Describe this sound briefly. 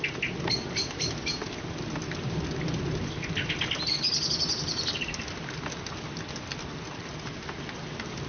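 Steady rain falling on a garden, with a small songbird chirping.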